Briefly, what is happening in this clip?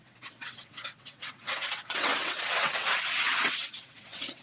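Paper rustling and crinkling as a cover sheet is laid over a T-shirt on a heat press platen and smoothed flat by hand. A few light crackles come first.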